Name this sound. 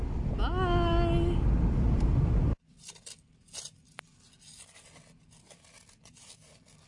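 car wind noise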